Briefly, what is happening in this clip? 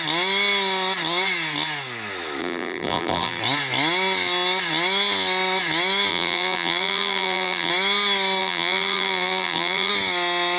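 Husqvarna 365 two-stroke chainsaw ripping lengthwise through a log to cut planks, running at high revs under load with a steadily wavering pitch.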